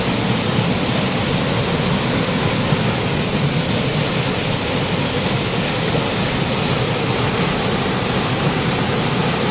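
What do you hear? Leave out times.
Waterfall rushing steadily: an even, unbroken wash of falling water.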